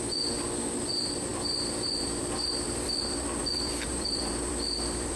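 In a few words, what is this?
cricket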